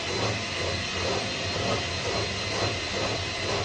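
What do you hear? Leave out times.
Electric mixer running steadily, its beaters whisking cake batter in a bowl.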